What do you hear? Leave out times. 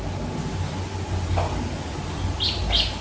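Ducklings peeping.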